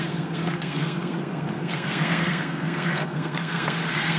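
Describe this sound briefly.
A spatula stirring and scraping macaroni and cheese in a disposable aluminium foil pan, over a steady low hum.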